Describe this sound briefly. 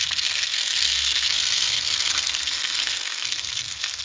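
Dry birdseed pouring from a plastic bag into a plastic bottle.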